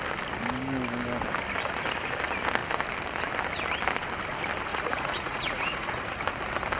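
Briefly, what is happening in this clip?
Steady hiss of rain mixed with water rushing through a fine-mesh fishing net set across a small channel.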